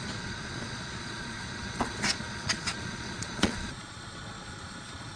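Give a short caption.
Kitchen knife chopping dried prunes on a plastic cutting board: a handful of separate sharp taps of the blade on the board.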